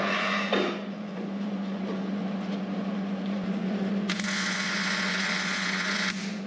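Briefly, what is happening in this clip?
Wire-feed (MIG) welding on a steel table frame.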